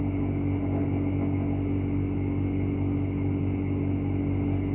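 Steady low electrical hum, with a few faint light ticks as a capacitive stylus's disc tip touches the tablet's glass while writing.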